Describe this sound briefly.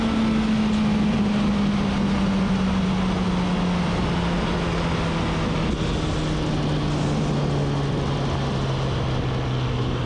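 Suzuki GSX-S1000's inline-four engine running at a steady cruise over a constant rush of wind and road noise.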